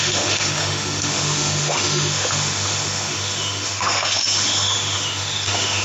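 English setter wading in a shallow garden pond, nosing into the water: quiet splashes and trickling drips, the loudest cluster a little under four seconds in. A steady low hum runs underneath.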